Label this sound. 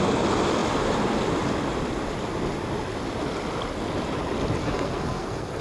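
waves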